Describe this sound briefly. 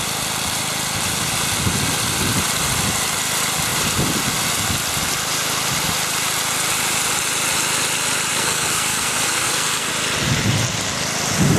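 Briggs & Stratton Intek 190 small engine running steadily, driving a Pacer water pump that has just been rebuilt.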